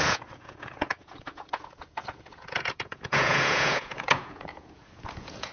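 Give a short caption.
Ratchet backing out 7mm bolts.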